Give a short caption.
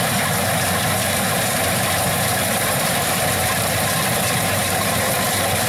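Compact rice combine harvester running steadily as it cuts and threshes standing rice: a constant engine and machinery drone.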